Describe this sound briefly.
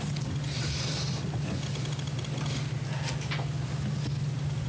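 Steady low hum that does not change, with faint room noise and a few soft clicks over it.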